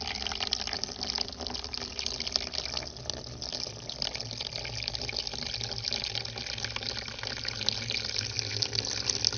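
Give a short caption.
Milk pouring in a steady stream from one metal milk can into another. Before it, a stretch of birds chirping over a low steady background, broken off by a brief moment of total silence.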